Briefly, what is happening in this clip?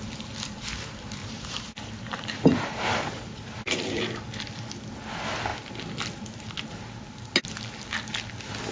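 A metal fork stirring shredded raw cabbage and carrot in a ceramic bowl: crisp crunching and rustling of the vegetables with sharp clinks of the fork against the bowl.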